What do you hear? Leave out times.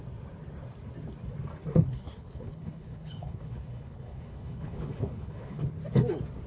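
Wind on the microphone and water slapping against a boat hull.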